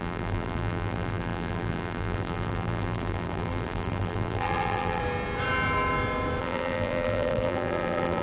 Shove Memorial Chapel, Colorado College, N Nevada Ave, Colorado Springs, CO, USA - Shove Chapel on a rainy afternoon
Recorded in front of Shove Memorial Chapel's main (Western) entrance, facing West, using a Zoom H2 recorder.
Rain, cars, emergency vehicle sirens, and bell chiming are all part of the soundscape.
20 April 2018